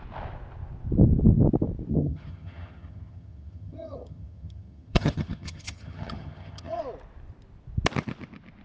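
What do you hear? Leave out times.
Shotgun shots at a clay-target range, each a single sharp crack.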